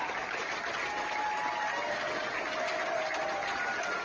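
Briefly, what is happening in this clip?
Audience in a theatre applauding, with voices calling out and cheering over the clapping.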